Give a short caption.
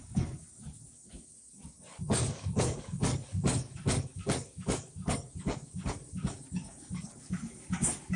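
Buckeye 110 hp horizontal stationary oil engine firing: a few separate sharp exhaust beats.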